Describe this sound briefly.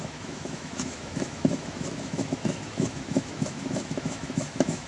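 Small clicks, taps and light clinks of hands working on a fan's plastic power plug and small metal parts.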